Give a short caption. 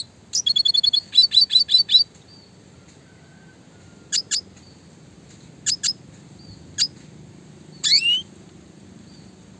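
Red siskin singing.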